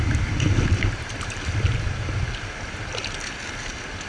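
Rushing river water flowing past, with a low rumble that swells and fades and a few faint splashes from a hand working in a landing net held in the current.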